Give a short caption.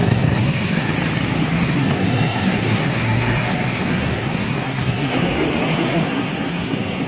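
Road traffic of motorcycles riding past.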